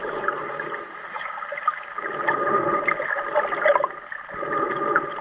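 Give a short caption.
Muffled underwater sound heard through a waterproof camera housing while snorkel-diving for mussels.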